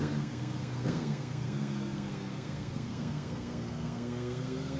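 Kawasaki Z900RS 948 cc inline-four running through a Black Widow full exhaust on a dyno. Two quick throttle blips in the first second or so, then the revs are held and climb slowly.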